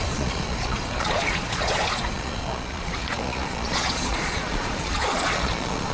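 Water splashing and lapping in short bursts every second or so, the loudest about five seconds in, over a low steady rumble of wind on the microphone.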